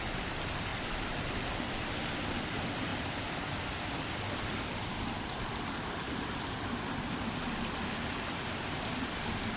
Freyburg Square, Chancery Street - Fountain Pumps